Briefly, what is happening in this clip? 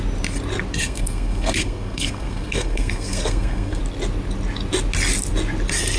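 A person chewing a meal of rice and fried fish, with many short mouth clicks throughout.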